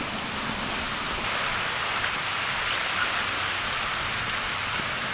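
Heavy rain falling steadily, an even hiss of rain.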